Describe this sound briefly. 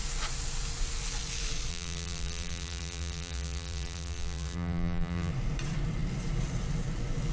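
Julienned daikon peel and carrot stir-frying in sesame oil, sizzling as chopsticks stir it in the frying pan.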